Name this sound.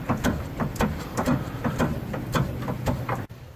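headlight motor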